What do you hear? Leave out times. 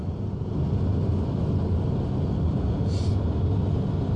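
Steady low drone of road and engine noise heard inside a moving car.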